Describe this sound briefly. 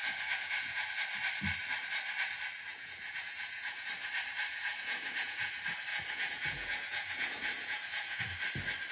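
Large-scale model steam locomotive's sound system giving a rapid, even, hissy chuffing as it runs, with occasional soft clicks.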